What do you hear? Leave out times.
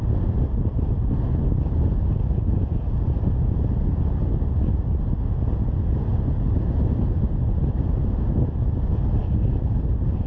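Steady low rumble of a car being driven at moderate speed: tyre and wind noise, with wind buffeting the microphone.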